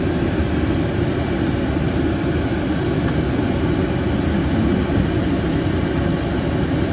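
Steady low rumble of a running car, heard from inside its cabin.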